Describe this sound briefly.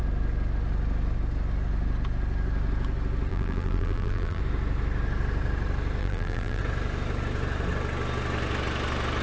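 Toyota Land Cruiser diesel engine idling steadily.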